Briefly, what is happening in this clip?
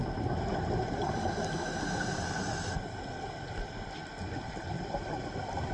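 Steady underwater gurgling and bubbling wash, heard muffled through a dive camera's housing.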